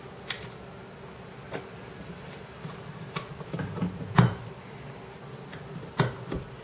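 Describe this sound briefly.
Hands fitting a replacement motor and its mounting screws into a metal shade actuator tube.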